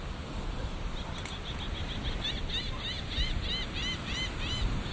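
A bird calling a rapid run of short, repeated chirps, about five a second, starting about a second in and growing louder, over a steady low rush of surf and wind.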